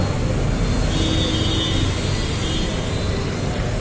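Steady background noise with a low steady hum, with faint steady tones coming in about a second in and fading near the end.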